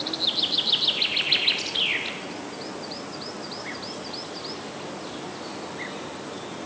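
A songbird singing outdoors: a fast trill of high repeated notes ending in a quick downward sweep, followed by a softer series of repeated high chirps, over a faint steady background hiss.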